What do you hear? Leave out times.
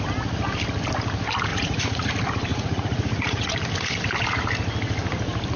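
Hands groping and splashing in shallow muddy water, with irregular wet slaps, drips and squelches of mud.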